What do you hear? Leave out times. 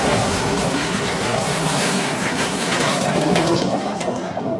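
Car being driven hard.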